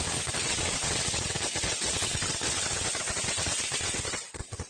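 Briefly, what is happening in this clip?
A long string of about 1,500 firecrackers going off in a rapid, continuous chain of bangs.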